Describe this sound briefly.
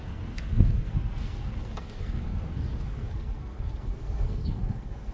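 Wind buffeting the microphone in a steady low rumble.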